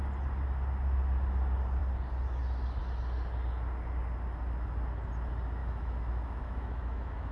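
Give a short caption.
Low, steady rumble of an engine running, shifting slightly in pitch a few times.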